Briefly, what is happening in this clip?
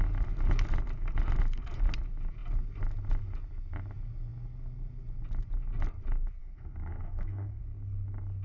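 Off-road vehicle's engine pulling hard through mud, with a rushing noise and spattering mud clods.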